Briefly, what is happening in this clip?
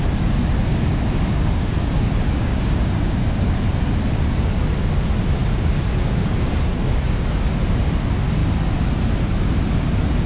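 Large waterfall rushing with a loud, steady noise, heaviest in the low end.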